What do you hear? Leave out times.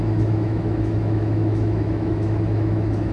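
Scania K230UB city bus's five-cylinder diesel engine idling steadily, heard from inside the passenger cabin as a constant low drone with a steady hum above it.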